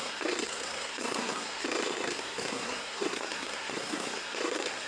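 A domestic tabby cat purring contentedly as its neck is rubbed. The faint purr swells and fades with each breath, about every two-thirds of a second.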